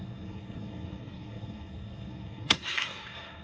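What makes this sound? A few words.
air rifle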